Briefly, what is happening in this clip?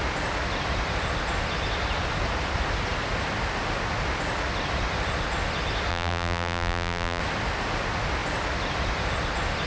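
Steady outdoor ambience.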